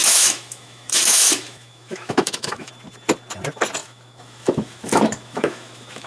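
Hand grease gun greasing a PTO driveline yoke's grease nipple: two short hissing strokes about a second apart, then scattered clicks and knocks as the gun's coupler and the metal yoke are handled on the bench.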